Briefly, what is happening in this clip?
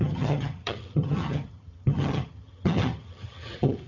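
Hand scraper scratching grooves into a coat of firming bonding plaster.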